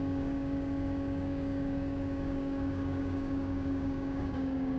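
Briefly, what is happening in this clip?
Holden HQ race car's six-cylinder engine heard from on board under hard acceleration.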